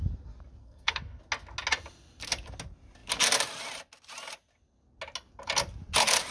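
Wrench clicking and rasping on the 12 mm nuts of the V-bar brace as they are loosened: a few sharp clicks in the first three seconds, then three longer rasping bursts.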